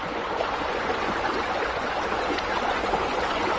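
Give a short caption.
Steady rush of running, splashing water, like a pool waterfall and fountain jets.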